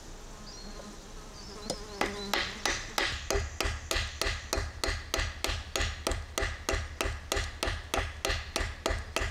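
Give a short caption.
Hammer peening the edge of a scythe blade on a small peening anvil, cold-hammering the edge thin to sharpen it: sharp metallic strikes, first a short run.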